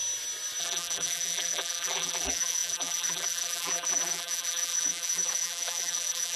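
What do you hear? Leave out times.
Brush strokes scraping and dragging through thick black paint on paper, heard as irregular short scrapes.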